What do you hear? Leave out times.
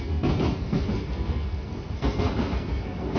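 Hankyu 9000-series electric train heard from inside the car while running.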